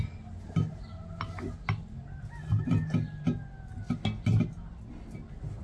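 Dishes and cooking utensils clinking and knocking: about ten sharp, unevenly spaced clinks, the loudest about four and a half seconds in, with a faint thin held tone in the middle.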